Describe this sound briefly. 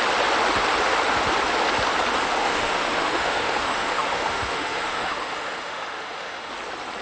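Steady sound of running, splashing water from a pool waterfall.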